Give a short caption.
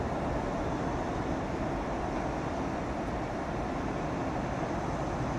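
Boeing 737-700's twin CFM56-7B turbofan engines at takeoff power as the jet rolls, lifts off and climbs away.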